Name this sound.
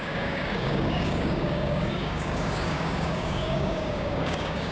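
go-kart engine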